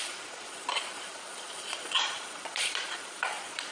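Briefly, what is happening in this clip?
Small irregular clicks and rattles of an Allen key and hardware against 3D-printed plastic and acrylic parts while an M4 bolt is turned into a nylon lock nut.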